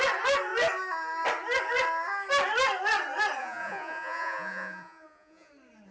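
Borzoi howling in long wavering notes, broken by sharp yips. It dies away to a quieter, lower moan over the last couple of seconds.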